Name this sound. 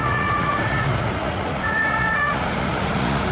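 police siren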